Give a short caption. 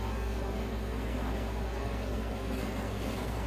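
Handheld torch flame hissing steadily as it is passed over wet acrylic pour paint to raise cells.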